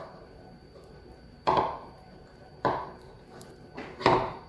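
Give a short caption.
Slime being kneaded and squeezed by hand in a bowl, making short wet squelches and pops.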